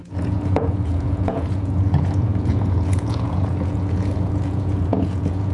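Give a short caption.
Foam-ball slime (floam) being squeezed and kneaded by hand in a glass bowl: wet squishing with scattered sharp crackles and pops from the foam beads.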